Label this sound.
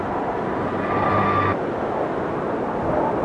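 ambient noise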